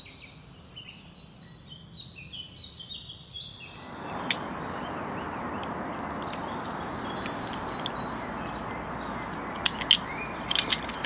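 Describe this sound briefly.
Birds chirping in the trees.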